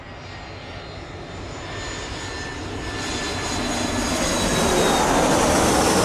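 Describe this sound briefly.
Jet aircraft flying past.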